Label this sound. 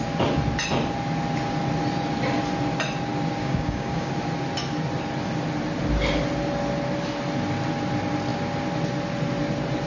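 cutlery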